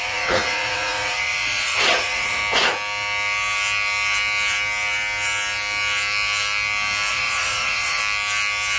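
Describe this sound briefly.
Philips BodyGroom 7000 Series electric body groomer buzzing steadily as its trimmer, with no comb attached, cuts belly hair.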